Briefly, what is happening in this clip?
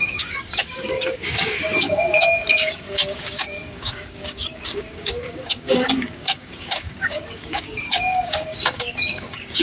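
A calf suckling at a goat's udder.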